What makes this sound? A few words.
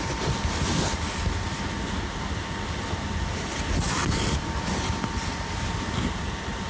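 cross-stitching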